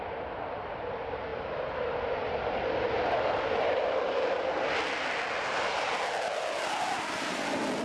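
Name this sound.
aircraft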